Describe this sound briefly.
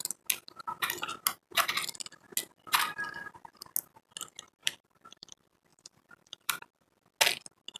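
A bird pecking at a feeder: irregular small clicks and taps of beak on seed and feeder.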